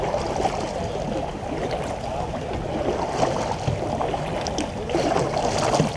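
Double-bladed kayak paddle strokes: the blades dipping and pulling through the water, with water splashing and trickling off them.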